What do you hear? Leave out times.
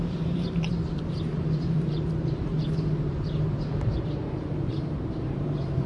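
Outdoor city ambience: small birds chirping in short, repeated high notes over a steady low hum.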